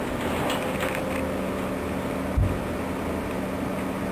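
Desktop PC tower's fans humming steadily, with a few faint clicks about a second in and a soft low thump about two and a half seconds in.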